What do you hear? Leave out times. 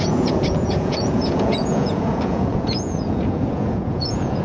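Boeing 737 airliner on final approach with gear down, passing low overhead.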